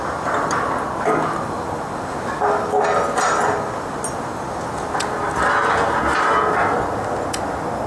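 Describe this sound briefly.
Irregular metallic clanks and clattering from structural-steel erection: steel members, hooks and hoist rigging knocking together.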